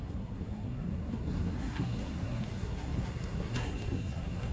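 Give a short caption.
Wind buffeting the microphone of a moving ride camera, a steady low rumble, with scattered knocks and a few brief high-pitched squeals or tones.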